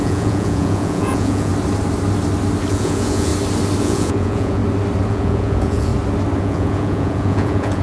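Steady hum of a kitchen extractor hood fan running over a grill, with a few faint clicks.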